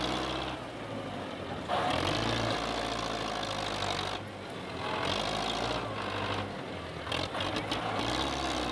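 Belarus 510 tractor's diesel engine running hard under heavy load as it strains to drag a bogged trolley out of sand. The engine gets louder about one and a half seconds in and eases briefly near the middle.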